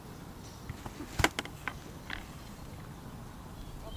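A sharp click about one and a half seconds in, then a few fainter ticks: small fishing tackle being snapped onto the line with snips.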